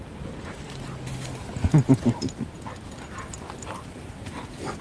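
A Turkish Kangal and a Dogo Argentino play-fighting, giving a low growl about a second in, then a few short, loud growling barks around two seconds in, with faint scattered sounds after.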